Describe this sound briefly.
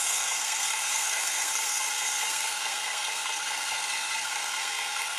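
Radio-controlled model excavator working, its motor and drive giving a steady mechanical whine with a light rattle as it swings, digs mud and dumps into a model truck.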